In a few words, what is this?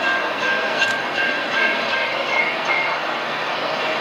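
train horn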